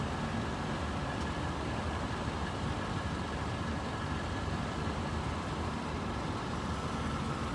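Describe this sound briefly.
Steady low rumble of idling engines with a faint steady hum above it.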